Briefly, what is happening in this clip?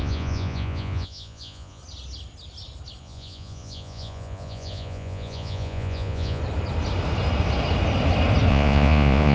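Shinkansen bullet trains running past at high speed on elevated track, a rushing rumble of wheels and air that swells as each train comes near and fades as it goes, in several shots cut one after another. Rapid high chirping runs underneath in the quieter moments.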